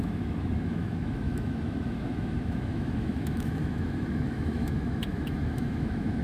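Steady engine and road noise of a vehicle driving along at an even pace, heard from on board.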